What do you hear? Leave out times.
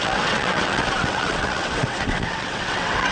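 Hurricane-force wind blowing hard across the camcorder microphone, with storm waves breaking over the marina docks and against moored boats.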